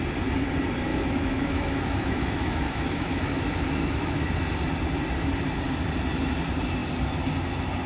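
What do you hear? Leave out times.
A train running past.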